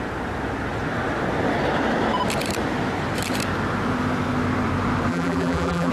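A passing vehicle: steady rushing noise that grows louder toward the end, with a low engine drone coming in about halfway. Two brief high clicks about two and three seconds in.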